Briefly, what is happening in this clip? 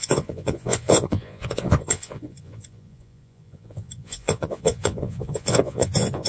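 A wrench and pliers clinking and rattling against a brass faucet cartridge as it is unscrewed from the valve body: a quick, uneven run of sharp metallic clicks in two long spells.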